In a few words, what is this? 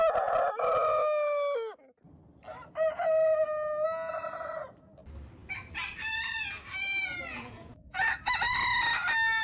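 rooster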